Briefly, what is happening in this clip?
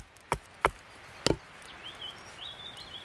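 Small hatchet chopping a wooden spoon blank against a log.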